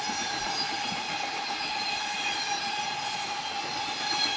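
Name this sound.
freight train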